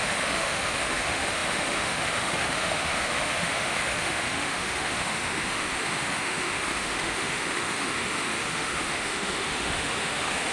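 Small waterfall pouring into a shallow stream: steady rushing, splashing water.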